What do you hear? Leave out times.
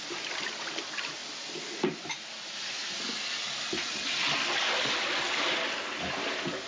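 Water running from a kitchen tap into the sink as a pan of greasy drain water is emptied and rinsed.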